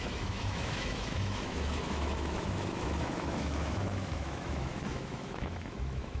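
Sikorsky CH-53E Super Stallion helicopter flying low past: a deep, uneven throb from its seven-blade main rotor under a dense rush of rotor and engine noise, with a faint thin turbine whine in the first half.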